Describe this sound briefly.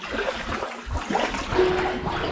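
Kayak paddling: the paddle blades dip and splash in irregular strokes, with water dripping and trickling off the blades.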